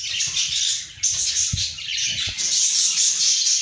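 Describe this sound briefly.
Budgerigars calling: a continuous harsh, rapid chirping and chattering that drops away briefly a few times.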